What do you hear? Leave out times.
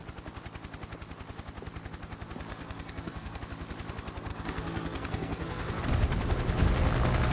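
Helicopter rotor beating rapidly, growing steadily louder as the helicopter comes in to land.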